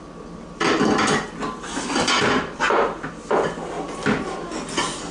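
Metal pots and pans clanking as a baby handles and knocks them about, a quick run of clatters starting about half a second in and several sharper single knocks after.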